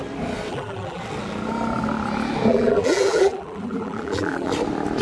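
A colony of South American sea lions calling, bulls roaring over the rest of the herd, loudest in a harsh burst a little past halfway.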